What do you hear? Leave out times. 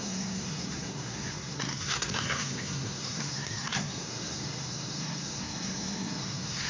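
Steady high insect drone over a low hum, with scattered short clicks and crackles.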